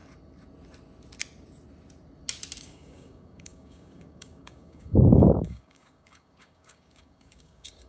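Small clicks and scrapes of a precision screwdriver turning screws in the Nest Cam camera module's metal bracket, with one short dull thump about five seconds in.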